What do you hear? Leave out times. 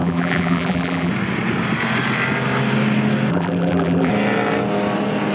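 Historic race cars, among them a Ford Falcon and a Porsche 356, pass at racing speed one after another. Their engine notes overlap and slide up and down in pitch as each goes by.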